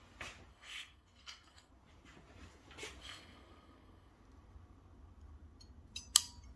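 Hand ratchet crimping pliers being handled while crimping a terminal onto a wire: soft rustling and scraping, then a couple of small clicks and one sharp metallic click from the tool about six seconds in.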